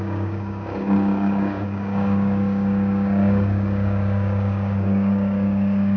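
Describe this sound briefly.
Optimum BF46 CNC milling machine cutting steel with an end mill under flood coolant.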